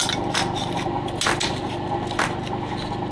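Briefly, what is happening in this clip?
Metal skull-shaped coasters clinking against one another and on a steel anvil face as they are handled: about a dozen light, irregular metallic clinks over a low steady hum.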